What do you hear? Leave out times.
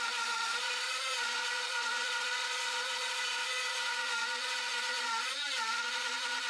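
Dremel rotary tool in a router table, routing the edge of MDF. Its high whine sags in pitch as the bit bites into the wood and wavers as the piece is fed.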